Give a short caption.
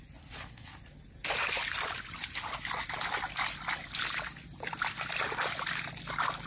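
Muddy water splashing and sloshing in irregular bursts as hands grope through a shallow ditch for fish.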